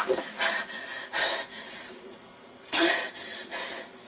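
A boy's short vocal outbursts, huffs and grunts, as a few brief noisy bursts; the loudest comes about three seconds in.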